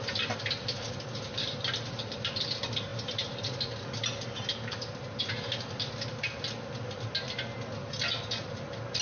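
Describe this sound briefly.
Fish deep-frying in hot oil in a wok, the oil crackling and spitting with many small pops, browned and done, while the pieces are lifted out with a spatula.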